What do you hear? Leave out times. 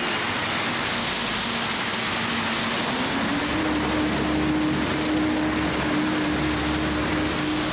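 Street traffic on a wet road after rain.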